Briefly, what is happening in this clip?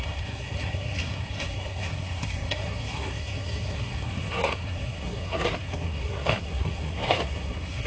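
Steady low drone of an idling engine.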